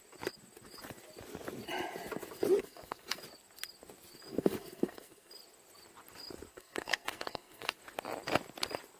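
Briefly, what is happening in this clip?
A quiet stretch of faint scattered knocks and handling sounds over a light, evenly spaced high ticking.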